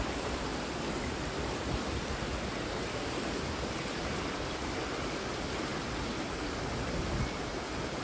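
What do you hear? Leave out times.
Steady rush of splashing water from backstroke swimmers kicking and stroking down the pool lanes.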